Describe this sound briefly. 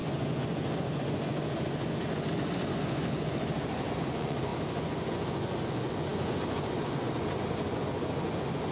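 Cabin noise of a Robinson R44 Clipper II helicopter in cruise flight, heard from inside the cabin: the piston engine and rotors make a loud, even rush with a steady low hum under it.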